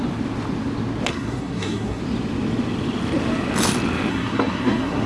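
Golf clubs in a bag clinking as a club is pulled out: one sharp click about a second in and a fainter one just after, then a brief rustle near four seconds, over a steady low outdoor rumble.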